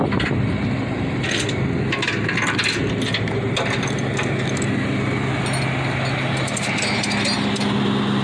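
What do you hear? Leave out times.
Flatbed tow truck's engine idling steadily.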